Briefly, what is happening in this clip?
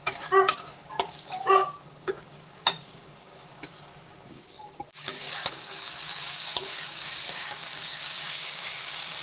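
Metal spatula scraping and clacking in an iron kadai as a cauliflower and potato curry is stirred.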